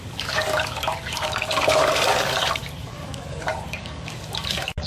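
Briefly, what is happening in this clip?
Water sloshing and splashing in a metal basin as hands swish and squeeze wakame seaweed to rinse it, with many short splashes and drips.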